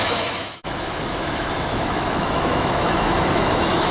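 Train wagons rolling past, fading out to a moment's silence about a second in; then a diesel-hauled container train approaching round a curve, a steady rumble that slowly grows louder.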